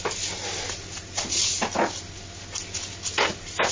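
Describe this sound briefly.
Kitchen knife scoring a halved avocado held in the hand.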